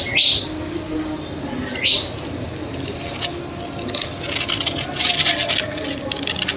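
A bird chirping outdoors: a quick run of short, high, falling chirps at the start and one more about one and a half seconds in, then faint background.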